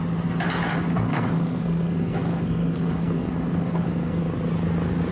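Sumitomo SH210 excavator's diesel engine running steadily under working load as it digs, with a couple of brief harsh noises about half a second in.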